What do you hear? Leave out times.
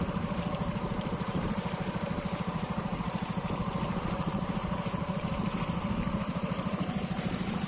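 Small boat engine running steadily at an even speed, pushing the boat across the water.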